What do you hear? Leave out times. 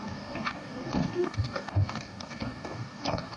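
Computer keyboard keys clicking faintly and irregularly as a short name is typed, over near-silent room tone.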